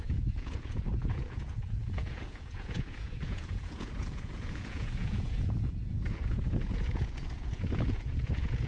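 Wind buffeting the action camera's microphone as a downhill mountain bike runs down a dirt and gravel trail, with tyres crunching over the loose surface and the chain and frame rattling in quick clicks over the bumps.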